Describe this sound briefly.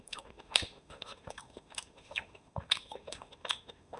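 Close-miked eating sounds.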